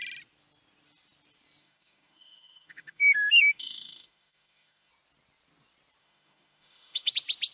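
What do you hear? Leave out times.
Recording of a wood thrush singing.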